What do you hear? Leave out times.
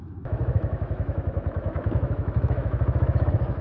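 Single-cylinder Suzuki motorcycle engine running while the bike is ridden over a dirt track, with even exhaust beats.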